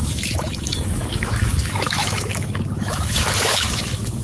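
Wind rumbling steadily on the microphone, with a few faint splashes and swishes of shallow muddy water.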